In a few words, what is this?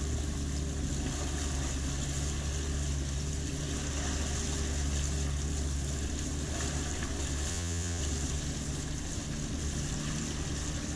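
boat motor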